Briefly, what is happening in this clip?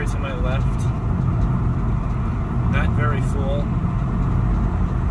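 Car cabin noise while driving on a narrow back road: a steady low rumble of tyres on the pavement and the engine.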